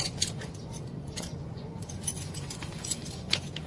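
Scattered light metallic clicks and rattles as a new handbrake cable is worked through the backing plate of a rear drum brake, the sharpest click about three and a half seconds in.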